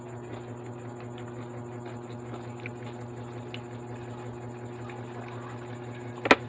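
Steady low hum with faint chewing and mouth clicks over it, and one sharp knock about six seconds in.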